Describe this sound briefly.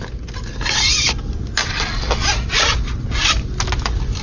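Fishing reel being cranked to bring in a hooked fish.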